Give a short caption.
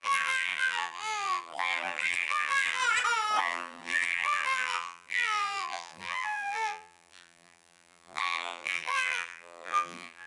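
Baby laughing in long runs of high-pitched belly laughs, broken by a few brief silences.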